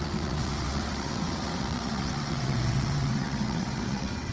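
Small Volvo wheeled excavator's diesel engine running under hydraulic load as the arm works after dumping a bucket; the engine note strengthens and rises a little around the middle.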